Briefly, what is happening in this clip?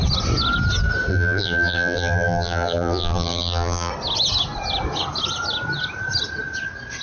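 Birds chirping continually in quick, short notes.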